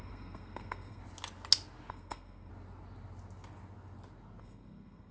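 Scattered light plastic clicks and taps from a bicycle pump's hose head being pressed and twisted onto an inner tube's valve, which it does not fit; one sharper click about one and a half seconds in. A low steady hum runs underneath.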